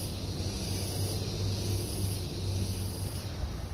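Forest insects droning: a steady high hiss, with a higher buzz that swells and fades about once a second, three times, before the pulsing stops near the end.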